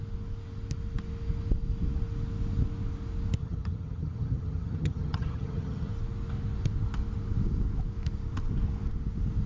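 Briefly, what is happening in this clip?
Low steady outdoor rumble with a faint steady hum, broken by scattered sharp knocks of a football being kicked, caught and thrown back.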